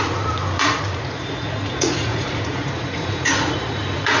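A spoon stirring thick gravy in a non-stick kadai, knocking against the pan about five times, the loudest one near the end, over a low steady hum.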